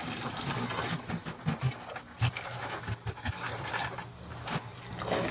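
A white plastic five-gallon bucket handled upside down to free a cooled block of beeswax: an irregular string of knocks and thumps, over a steady low hum.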